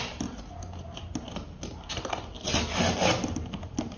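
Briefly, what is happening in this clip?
A small child's hands rummaging in a cardboard biscuit box: irregular rustling and rubbing.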